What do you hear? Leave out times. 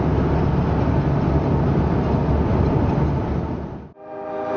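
Alaska Railroad freight train's flatcars and caboose rolling past with a steady rushing rattle of wheels on rail.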